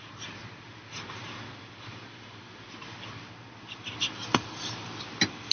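Felt-tip Sharpie marker writing letters on paper: faint, soft scratchy strokes. A few sharp clicks near the end as the marker and its cap are handled.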